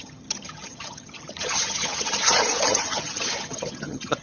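Sargos (white seabream) splashing and churning in shallow water at the shoreline, a wet trickling and splashing with a few sharp slaps. It grows louder and busier from about one and a half seconds in, then eases off near the end.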